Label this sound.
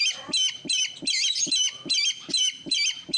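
rail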